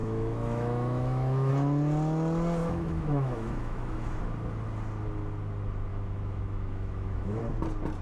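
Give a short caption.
Turbocharged flat-four of a 2015 Subaru WRX fitted with a catted TurboXS J-pipe, heard from inside the cabin while the car accelerates.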